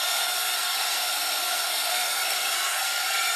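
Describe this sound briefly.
Small handheld craft heat-tool dryer blowing steadily over wet acrylic paint: a constant rush of air with a steady motor whine.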